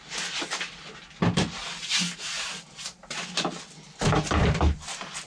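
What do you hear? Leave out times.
Knocks and thuds with rustling and scraping as a large perforated panel is handled and moved about.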